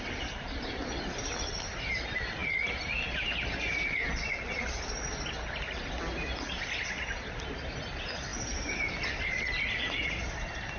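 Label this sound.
bird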